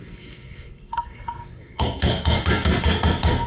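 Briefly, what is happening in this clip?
A mallet taps a bent valve, used as a drift, to knock a stuck valve out of a 2019 Kawasaki ZX10R aluminium cylinder head.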